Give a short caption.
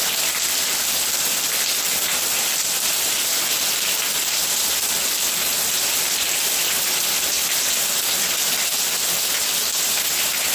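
Steady rain falling and pattering on hard surfaces, with a stream of runoff pouring off a roof edge.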